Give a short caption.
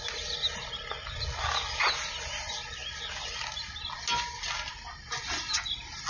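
Shovel digging into loose garden soil: scattered scrapes and knocks of the metal blade.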